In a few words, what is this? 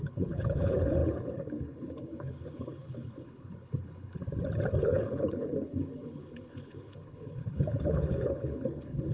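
diver bubbles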